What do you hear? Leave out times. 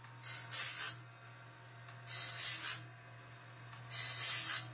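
Cat Claw band sawmill blade sharpener grinding the blade tooth by tooth.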